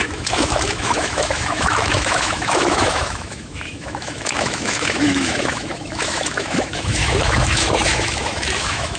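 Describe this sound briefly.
Shallow muddy water sloshing and splashing in irregular bursts as legs and hands move through it, feeling for fish among the weeds.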